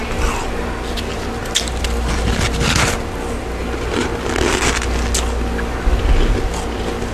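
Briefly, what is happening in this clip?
Close-miked chewing of freezer frost.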